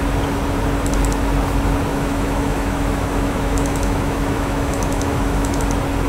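Four small clusters of faint clicks from a computer's mouse and keys, over a steady low electrical hum.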